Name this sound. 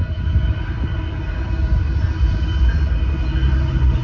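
freight train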